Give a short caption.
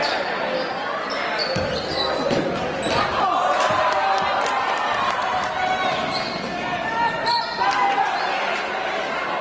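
Gym crowd chatter echoing in a large hall during a basketball game, with a basketball bouncing on the wooden court and short knocks throughout.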